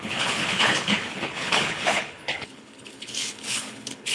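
Dried herb leaves crackling and rustling as they are tipped by hand into a plastic-lined sack, with the plastic crinkling; a louder rush of pouring comes near the end.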